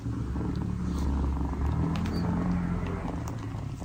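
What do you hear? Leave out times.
A kitten purring.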